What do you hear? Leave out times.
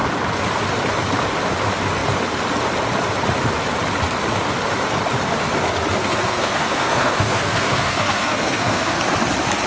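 Stream water rushing and splashing over rocks in a shallow rocky creek: a steady hiss of whitewater.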